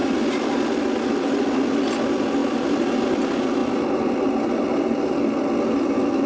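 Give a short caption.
Small foundry furnace running at full fire while melting aluminium: a steady, loud rush of forced air and flame with an even hum, broken only by a few faint ticks.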